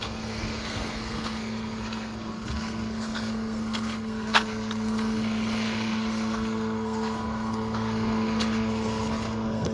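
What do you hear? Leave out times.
A steady mechanical hum from a running motor or engine, with a few scattered clicks and knocks.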